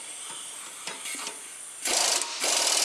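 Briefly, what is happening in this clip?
Impact wrench with a 24 mm socket hammering the trailing-arm bolts tight at the differential.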